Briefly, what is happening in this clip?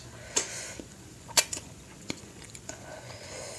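Close-miked eating of a seafood boil: chewing and biting, with sharp clicks and crackles as boiled shrimp and crab shells are cracked and peeled by hand, scattered irregularly throughout.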